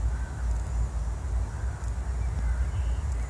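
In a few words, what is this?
bird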